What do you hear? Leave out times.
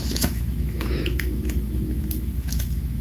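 A thin clear plastic card sleeve being handled as a thick autograph trading card is worked into it.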